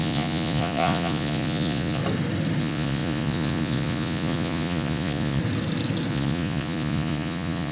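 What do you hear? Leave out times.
Steak sizzling in hot fat in a frying pan, a steady frying hiss throughout.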